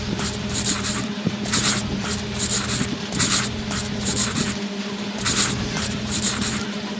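A crayon colouring back and forth on a colouring-book page, in short bursts of strokes roughly once a second, over a steady low hum.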